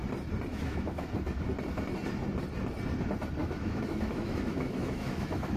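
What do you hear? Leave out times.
Passenger train coaches passing close at speed, their wheels clattering steadily over the rail joints in a continuous clickety-clack.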